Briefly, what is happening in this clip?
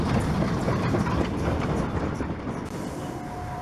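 Steam locomotive running past close by, its rough running noise building up as it comes.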